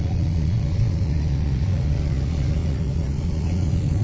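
Engine of heavy rescue machinery running steadily at a constant speed, a low, even drone, with faint voices behind it.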